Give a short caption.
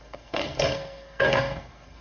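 Cast iron skillet being handled on a gas stove's grates while it is wiped with a shop towel: a few clunks and knocks of metal on metal, some with a short ring.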